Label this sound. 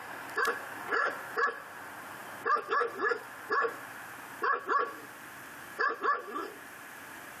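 dog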